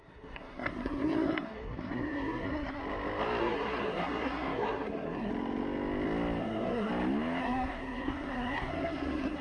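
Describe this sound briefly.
Yamaha YZ250 two-stroke dirt bike engine being ridden hard, its pitch rising and falling over and over with the throttle and gear changes.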